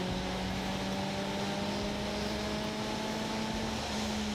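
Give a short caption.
Kawasaki inline-four sport motorcycle accelerating hard in sixth gear, its engine note rising slowly and steadily as the revs climb. Heavy wind rush over the microphone.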